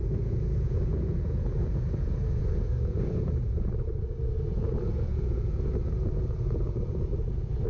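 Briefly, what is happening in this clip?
Suzuki SV650S's 645 cc V-twin engine running steadily under way.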